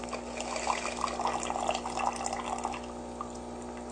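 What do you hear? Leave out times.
Ambiano single-serve pod coffee maker brewing: a thin stream of coffee trickling and dripping into a ceramic mug over a steady hum.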